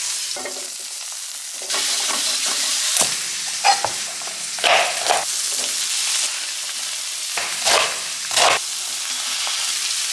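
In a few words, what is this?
frying pan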